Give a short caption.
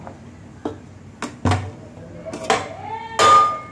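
Steel cooking vessels clanking against a gas stove's metal pan supports as a pot is lifted off and a steel kadai is set on the burner: about six separate knocks.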